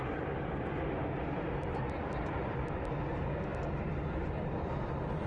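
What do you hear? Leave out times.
Steady, loud jet rumble from the Snowbirds' formation of Canadair CT-114 Tutor jets, each powered by a single small turbojet, flying past overhead.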